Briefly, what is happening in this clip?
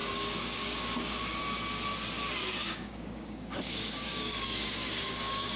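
Cordless screw gun driving screws up through a front splitter into a car's bumper.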